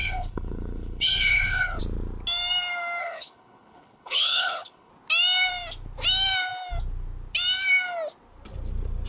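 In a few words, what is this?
cat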